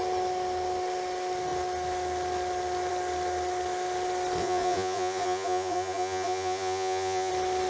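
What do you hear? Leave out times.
Honda Magna V4 motorcycle engine running steadily at highway cruising speed, a constant droning tone that holds its pitch, with wind rushing over the bike.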